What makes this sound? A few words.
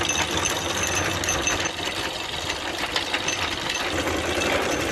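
boat engine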